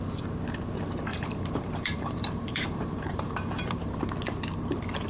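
Mouth sounds of chewing sticky glutinous rice, with scattered clicks and scrapes of metal spoons against the dish. Two sharper clinks come a little past the middle.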